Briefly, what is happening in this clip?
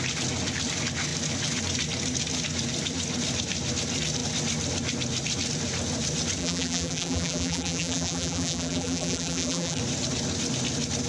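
ZERMA GSL 180-series slow-speed granulator grinding red plastic caps through an 8 mm screen: a steady mechanical hum from the geared-motor-driven rotor under a dense, crackling clatter of plastic being cut.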